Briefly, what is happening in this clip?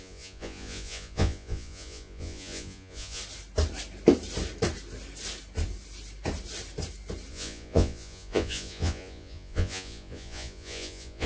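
Hands kneading sourdough bread dough on a floured countertop.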